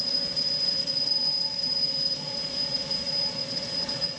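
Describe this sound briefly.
CO2 galvo laser cutting machine running while it cuts paper: a steady rushing machine noise under a constant mid-pitched hum.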